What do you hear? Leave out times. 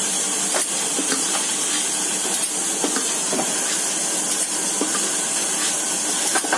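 A metal spoon scraping and knocking against the inside of a stainless steel pot as cake batter is scooped out, in short irregular strokes over a steady background hiss.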